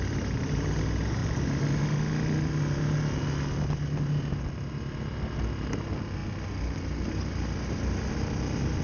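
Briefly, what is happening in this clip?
Motorcycle engine running at road speed under heavy wind noise on the microphone.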